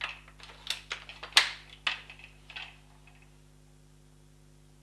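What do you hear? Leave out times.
Wells MB08 spring-powered bolt-action gel blaster being worked and fired: a run of clicks and clacks as the bolt is cycled.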